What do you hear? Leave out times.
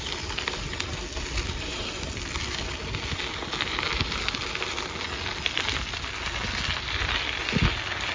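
Bicycle tyres rolling over a gravel path: a steady crackling hiss.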